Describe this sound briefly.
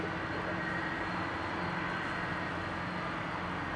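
Boeing 747-400's four jet engines running at taxi thrust: a steady whine over a low rumble, holding an even level as the airliner taxis closer.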